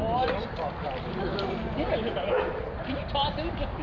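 Voices and laughter of players and onlookers at an outdoor softball field, with scattered calls across the diamond and a few faint knocks.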